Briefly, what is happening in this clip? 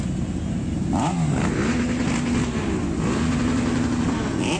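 Several motorcycle engines running and revving together as a procession of bikes rides along, their pitches rising and falling over one another.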